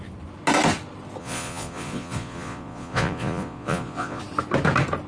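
A short, loud clatter about half a second in, then a run of light knocks and clicks from about two and a half seconds in, growing busier, as a wooden slab soap mold is handled and its teal side panel worked off.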